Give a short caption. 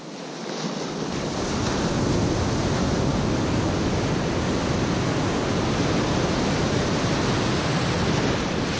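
Shallow surf washing and foaming around the wader, mixed with wind buffeting the microphone; the wash swells and eases in long surges.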